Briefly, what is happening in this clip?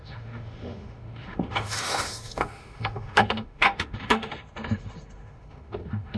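Clicks and light knocks from a plastic bucket of compost being handled.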